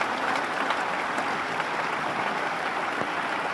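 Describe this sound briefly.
Theatre audience applauding at a curtain call: many hands clapping steadily.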